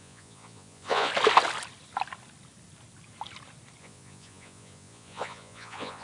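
Shallow ditch water splashing as hands work a nylon cast net with a tilapia caught in it: one loud splash about a second in, then a few small splashes and drips.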